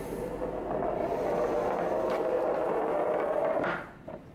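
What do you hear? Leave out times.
Metal cylinder rolling along a tabletop.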